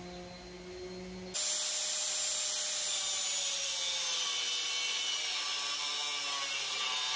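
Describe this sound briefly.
Angle grinder with a cut-off disc slicing through a rectangular steel tube: a loud high whine whose pitch shifts as the disc bites.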